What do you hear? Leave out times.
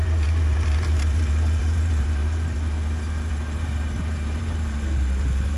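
Heavy diesel engine of earthmoving machinery running steadily with a deep rumble.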